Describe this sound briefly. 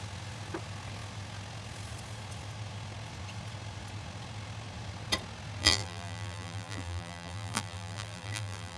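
Stovetop cooking in a non-stick wok: spatula clicks and knocks against the pan over a steady low hum.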